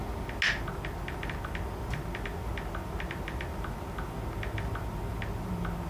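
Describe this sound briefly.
Smartphone on-screen keyboard clicks as a text message is typed.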